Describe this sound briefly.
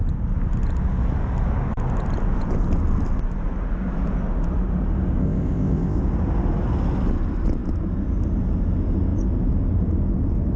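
Wind rumbling on the microphone of a handlebar-mounted camera on a moving bicycle, with road noise from the tyres.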